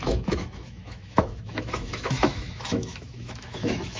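Scattered light clicks, knocks and rubbing as a rubber puck is pressed into the coil spring's upper seat and the air hose is handled, with one sharper knock about one and a half seconds in.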